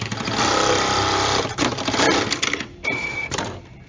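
Programmable industrial pattern sewing machine running a sewing cycle on a clamped part. A brief high whine comes in at the start, then a loud fast run of stitching from about a half to one and a half seconds in, followed by clattering clicks. A second brief high whine comes near the end before it stops.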